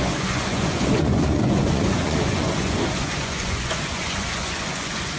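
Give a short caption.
Steady rain from a squall-line thunderstorm.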